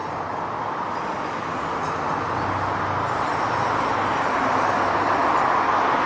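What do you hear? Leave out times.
Street traffic.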